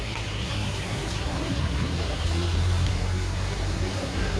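Race-convoy cars driving slowly up a steep street close by, their engines a steady low rumble that grows louder past the middle.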